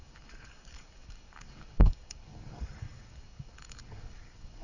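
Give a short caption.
Climber moving on sandstone: scattered scrapes, taps and small clicks of hands, shoes and clinking climbing gear against the rock.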